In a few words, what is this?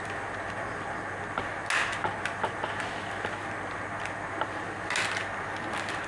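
stapler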